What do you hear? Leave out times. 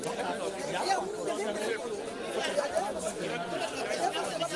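Crowd chatter: many people talking at once in overlapping conversations, with no single voice standing out.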